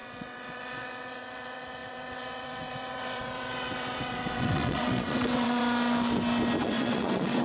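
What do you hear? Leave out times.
Radio-controlled scale Airwolf (Bell 222) model helicopter in flight: a steady pitched whine from the drive with rotor chop.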